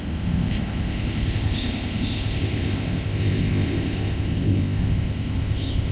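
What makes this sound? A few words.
car engine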